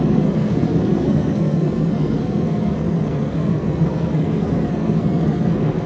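Car wash blower dryers running, heard from inside the car as a steady, loud rush with a low hum, slowly fading as the car moves away from them.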